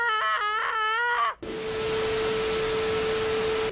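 A child's voice wailing with a wavering, drawn-out pitch, like mock crying, for about a second and a half. It is then cut off by a loud burst of static-like hiss with a steady tone underneath, which stops abruptly just before the end.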